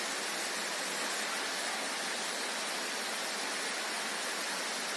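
Heavy rain falling steadily, a dense even hiss of water.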